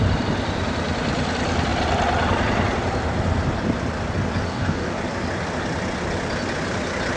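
Vehicles passing close at low speed: a motorcycle and then a Toyota Land Cruiser pickup, engines running steadily.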